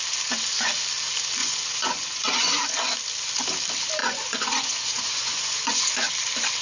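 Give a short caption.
Sliced garlic and shallots sizzling in hot oil in a metal pot, with a steady hiss and the frequent irregular scrapes and clicks of a metal spatula stirring them against the pan.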